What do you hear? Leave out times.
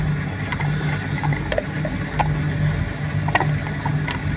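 Hotpoint Ariston front-loading washing machine on a fast spin cycle, its drum loaded with plush toys: a steady low hum from the motor and drum, with scattered light clicks.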